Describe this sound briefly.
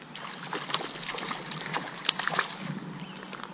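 A hooked rainbow trout being played in and netted, over the faint steady noise of a slow creek. There are two clusters of short noisy bursts.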